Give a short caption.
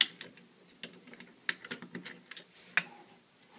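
Irregular small clicks and taps of hard Lego plastic as flick-fire discs are pushed back into a Lego vehicle's launcher.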